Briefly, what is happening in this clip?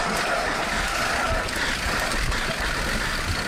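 Ride noise from a mountain bike on a downhill trail, picked up by a helmet- or bike-mounted GoPro.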